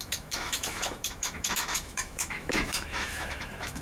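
Computer keyboard typing: irregular sharp key clicks, several a second, thinning out in the last second. A brief vocal sound comes a little under three seconds in.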